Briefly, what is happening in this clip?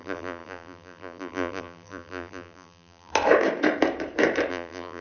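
Lumps of chalk being bitten and chewed close to the microphone: a dry crunch of quick crackling bites and grinding, with a couple of short pauses between mouthfuls.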